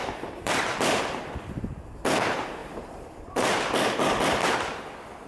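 Consumer fireworks going off, a sharp bang every second or so, each fading away in a long echo. A quick run of smaller reports follows about three and a half seconds in.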